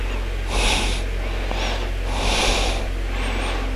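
A man breathing heavily in hissy, laboured breaths, three of them about a second and a half apart, the breathing of a man who is wounded and bleeding from the mouth. A steady low hum and a few faint short chirps lie underneath.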